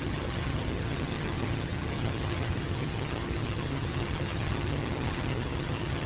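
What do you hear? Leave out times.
Heavy rain falling steadily onto a flooded street, with motorcycles riding through the standing water.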